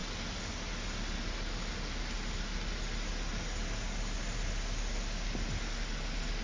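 Steady low rumble and hiss of room background noise, with no distinct events.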